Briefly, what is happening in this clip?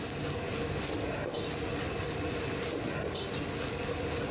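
Fried rice sizzling in a wok over a gas flame while a metal ladle stirs it, scraping and clacking against the wok many times at an uneven pace, over a steady rushing noise.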